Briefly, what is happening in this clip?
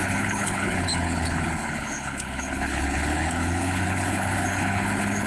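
Caterpillar D6R XL bulldozer's diesel engine working a blade through brush and soil, its note sagging and climbing back several times, over a steady clatter.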